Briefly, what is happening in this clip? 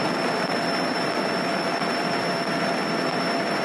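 Steady engine and propeller noise of a single-engine light airplane in cruise, heard through the cockpit headset intercom.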